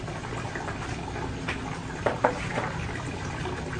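Steady low hiss and hum with a few faint clicks about halfway through.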